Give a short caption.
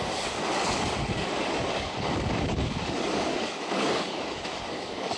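Container freight train wagons rushing past at speed, a loud steady rumble and rattle of wheels on rail.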